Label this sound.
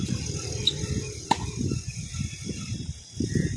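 tennis racket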